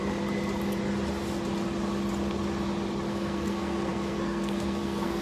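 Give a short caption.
Steady machine hum holding two constant low tones, with a few faint clicks of a fork against a plastic bowl.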